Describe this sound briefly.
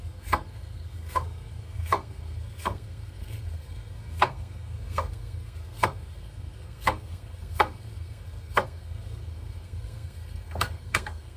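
Kitchen knife slicing a green bell pepper on a wooden cutting board.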